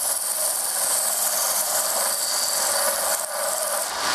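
Palmgren belt and disc sander grinding a steel file held against its belt, knocking down the file's teeth: a steady, high hiss of abrasive on steel that stops near the end as the file is lifted off.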